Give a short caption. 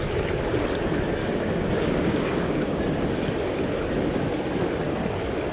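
Ocean swell washing and breaking against a sandstone rock ledge, with wind buffeting the microphone.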